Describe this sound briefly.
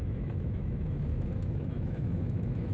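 Jet airliner engines at takeoff thrust heard from inside the cabin during the takeoff roll: a loud, steady, low rumble.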